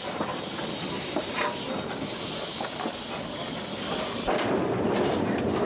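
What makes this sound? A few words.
steam locomotive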